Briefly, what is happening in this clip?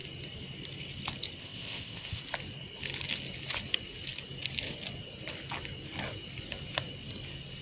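A steady, high-pitched chorus of night insects, chirring without a break.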